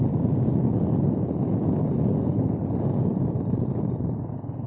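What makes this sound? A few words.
vehicle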